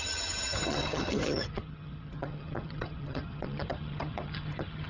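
A steady electric bell rings and stops about a second in. Then come sharp knocks, two or three a second and unevenly spaced, over a low hum.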